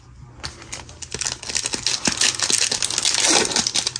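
Foil wrapper of a 2023 Donruss Optic trading-card pack crinkling and tearing as it is opened. It starts under a second in as many small crackles and grows louder and busier.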